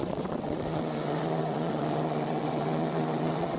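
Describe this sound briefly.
Ruwac WNS/WS-series industrial vacuum running steadily after restart: a constant motor hum under loud rushing air.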